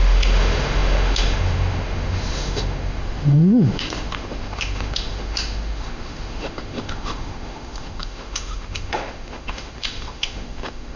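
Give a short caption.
Close-up eating sounds of a person chewing boiled beef and rice taken by hand: wet chewing with scattered sharp smacks and clicks of the lips and tongue.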